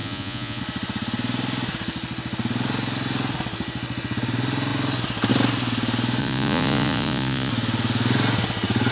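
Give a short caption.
Yamaha ATV engine running loudly under throttle.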